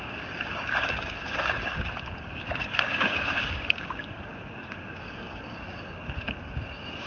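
Hooked Skamania steelhead splashing at the lake surface: a cluster of irregular splashes from about a half to three and a half seconds in, over small waves lapping.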